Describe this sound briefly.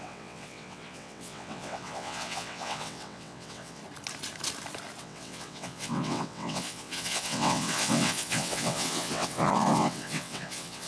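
Dogs play-fighting.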